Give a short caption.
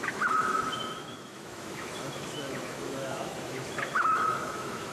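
Outdoor bush ambience beside a creek: birds calling, with rows of short high chirps and a few gliding calls.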